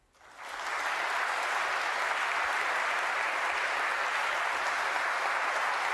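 Audience applauding, swelling from silence about half a second in to a steady, full clapping within a second.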